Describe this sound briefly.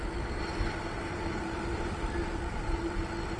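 Noise of a moving bicycle ride: wind rushing over the microphone and a rolling rumble, with a faint steady hum under it.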